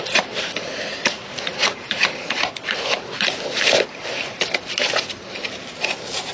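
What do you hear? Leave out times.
Hoof knife paring the sole and frog of a Shire horse's hoof: an irregular run of short scraping cuts through the horn, with the odd sharper click.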